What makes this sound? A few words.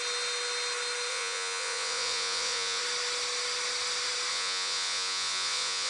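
CNC router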